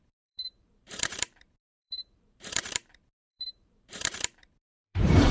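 Camera shutter sounds repeating evenly about every second and a half: each time a short focus beep, then the shutter click, four shutters in all. Near the end comes a louder single hit whose sound fades out slowly.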